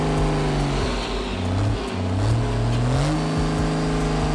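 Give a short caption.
6.7-litre Cummins turbo-diesel inline-six on an engine stand idling steadily.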